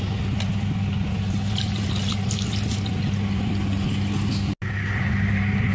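Tap water running into a ceramic washbasin over a steady low hum. The sound cuts out for an instant about four and a half seconds in, and after that the running water is louder and brighter.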